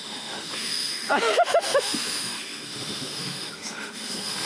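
Spinning reel's drag giving line with a steady high whine as a hooked tuna runs, over wind and water noise. A short grunting laugh about one and a half seconds in.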